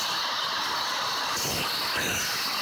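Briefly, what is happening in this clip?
Steady, loud rushing roar of a large waterfall.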